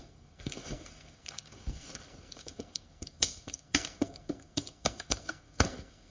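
Shipping box or package being opened by hand: a run of irregular sharp clicks, taps and scrapes, the loudest between about three and a half and six seconds in.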